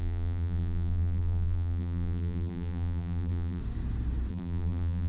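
Deep, steady rumble of a moving vehicle.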